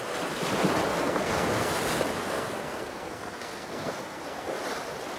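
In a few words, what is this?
waves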